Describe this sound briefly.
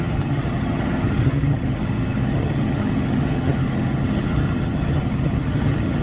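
Off-road vehicle engine running, its pitch rising and falling as it revs.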